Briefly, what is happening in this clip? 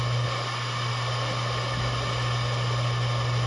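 Maxtor DiamondMax 17 160GB 7200 RPM hard drive spinning with a steady hum and buzz, the buzz normal for this model. Small read/write-head seek ticks come and go.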